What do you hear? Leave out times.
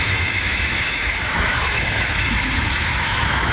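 Loud, steady wind rushing over a helmet-mounted camera's microphone in wingsuit freefall.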